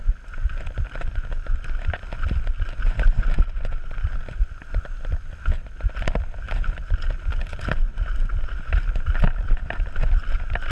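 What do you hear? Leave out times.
Mountain bike rattling and clattering over a rough dirt trail at speed, with wind rumbling on the camera microphone. A constant buzzing tone runs underneath.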